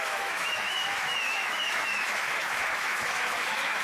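Audience applauding steadily, with high-pitched calls and voices rising over the clapping.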